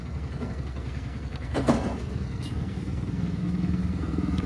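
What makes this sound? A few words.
engine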